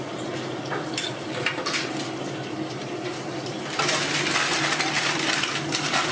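Korean cheese corn dogs deep-frying: hot oil sizzling and popping, getting louder and denser about four seconds in, with light metal clinks of tongs against the wire fryer basket, over a steady low hum.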